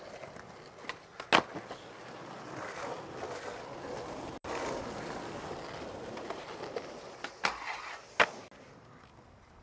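Skateboard wheels rolling over a concrete sidewalk, with loud sharp clacks of the board about one and a half seconds in and again near the end. The rolling breaks off for a moment about halfway through.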